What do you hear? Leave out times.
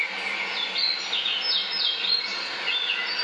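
Small songbirds chirping and singing in short, varied phrases, over a steady background hiss and a low hum.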